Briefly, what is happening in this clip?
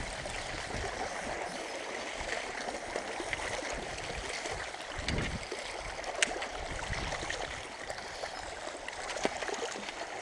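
Shallow river water sloshing and trickling at a shingle edge, with splashes as a wels catfish is drawn through the shallows onto the bank.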